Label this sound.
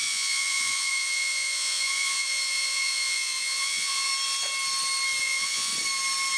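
router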